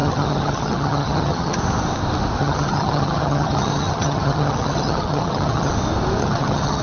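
Steady wind rumble on the microphone of a small camera lying in grass, with a faint steady tone coming in near the end.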